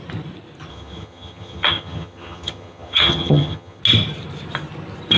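A rolling pin and hand knock and clink against a hard countertop and plate while bread slices are flattened: four sharp knocks a second or so apart, the last followed by a short rustle of handling.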